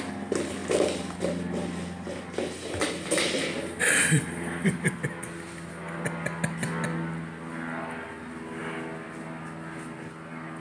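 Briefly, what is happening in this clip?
Upturned plastic cup being nosed and shoved about on a hardwood floor by a border collie puppy: irregular clatters, knocks and scrapes.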